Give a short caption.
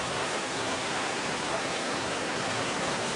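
Whitewater rapids rushing: a loud, steady roar of churning water.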